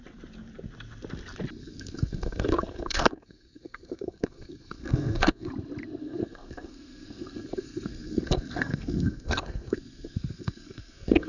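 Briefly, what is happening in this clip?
Underwater sound picked up by a diver's camera in its housing: muffled water rushing and gurgling.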